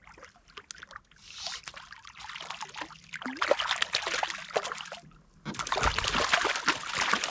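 A hooked brook trout thrashing and splashing at the surface of the water, in two spells of splashing with a short lull about four and a half seconds in.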